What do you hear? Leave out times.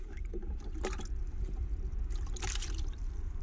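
A steady low rumble.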